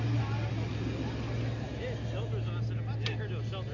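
A car engine idling nearby with a steady low hum, under the faint chatter of people's voices.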